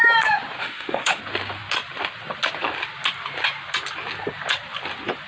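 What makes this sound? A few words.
rooster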